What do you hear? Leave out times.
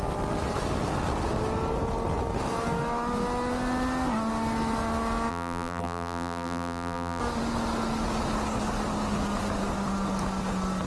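Yamaha MT-09's three-cylinder engine under way at highway speed.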